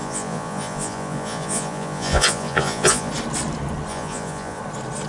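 A few light clicks and knocks of kitchen utensils being handled on a wooden cutting board, with two sharper clicks about two and two and a half seconds in, over a faint steady room hum.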